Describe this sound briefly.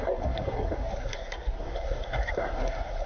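Underwater sound picked up by a submerged camera: a steady, muffled rumble and gurgle of seawater, with scattered sharp clicks and taps.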